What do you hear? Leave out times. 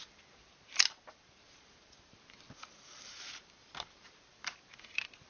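Paper booklet and card inserts rustling as they are pulled from and handled over a clear plastic CD jewel case, with sharp plastic clicks and taps from the case. The sounds come in short scattered bursts with quiet gaps between.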